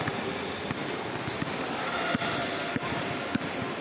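Basketball bounces on a hard tiled floor during a dribbling drill: sharp knocks about every half second to second, loudest in the second half, over a steady background murmur.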